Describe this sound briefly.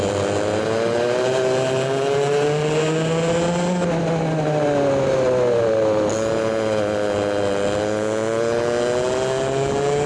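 Easykart's two-stroke engine at race speed.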